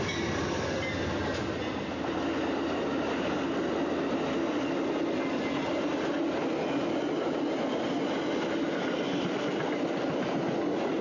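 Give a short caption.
Amtrak passenger train passing through at speed.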